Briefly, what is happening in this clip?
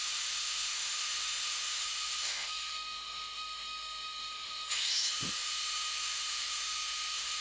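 Geared engine lathe running, turning a 1018 mild-steel spindle with a carbide insert: a steady whine from the headstock gears under a high hiss of the cut.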